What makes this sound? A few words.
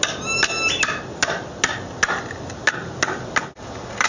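bamboo splitting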